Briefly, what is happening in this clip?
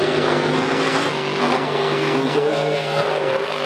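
Several big-block V8 race truck engines running hard together, their pitch rising and falling as the throttle is worked on and off.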